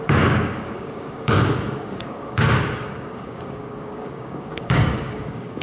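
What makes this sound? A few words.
basketball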